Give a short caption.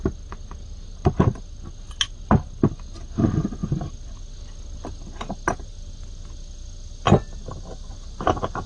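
A rusty steel pipe wrench handled on a wooden tabletop: scattered sharp knocks and clicks as it is turned over, set down and its jaw and adjusting nut worked.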